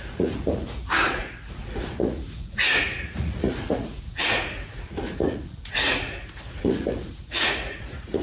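A man breathing hard through a fast floor-touch conditioning drill: a sharp, forceful exhale about every second and a half, with soft footfalls on the gym floor between breaths.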